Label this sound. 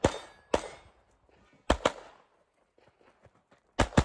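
pistol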